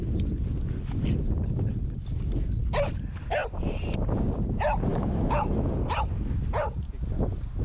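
A dog barking, a run of about seven short barks from about two and a half seconds in, over a steady low rumble.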